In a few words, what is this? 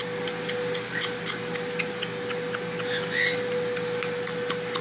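clicking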